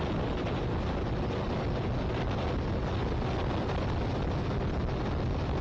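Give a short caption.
Heavy wind noise buffeting a helmet-mounted microphone while riding a Suzuki motorcycle at a steady road speed, with the engine's hum faintly underneath.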